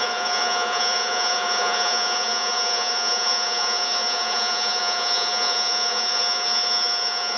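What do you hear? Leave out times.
Band saw running and slicing a thin veneer disc off a segmented wooden disc. A steady machine hum runs throughout.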